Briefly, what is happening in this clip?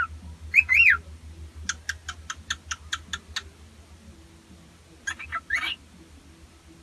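Cockatiel chattering and whistling: several runs of quick repeated chirps, broken by single whistled notes that rise and fall.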